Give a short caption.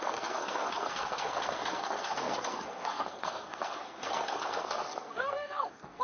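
Police gunfire.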